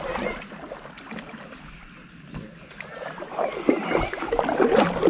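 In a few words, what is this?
kayak paddling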